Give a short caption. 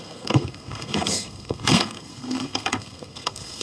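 Kioti DK6010SE tractor's diesel engine running steadily.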